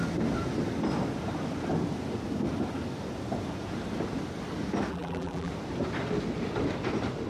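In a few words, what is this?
diesel train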